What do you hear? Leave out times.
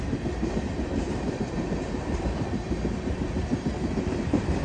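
Freight cars (tank cars, boxcars and covered hoppers) rolling past with steady wheel noise on the rails.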